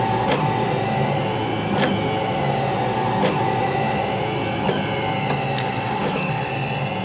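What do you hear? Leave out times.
Delta 3D printer's stepper motors whining in tones that slide up and down as the print head moves, over a steady low hum.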